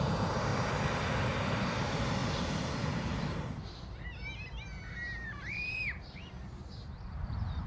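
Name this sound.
balloon burner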